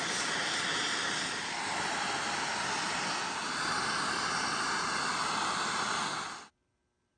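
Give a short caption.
Workshop tool noise on an ATV steering knuckle and ball joint.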